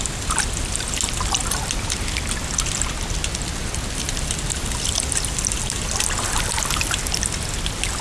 hydrophone recording on Heybeliada island near Istanbul